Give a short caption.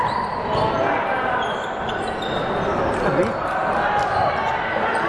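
Basketball game in a large gym: players and spectators calling out while a basketball bounces on the hardwood court, with sharp short knocks and the echo of the hall.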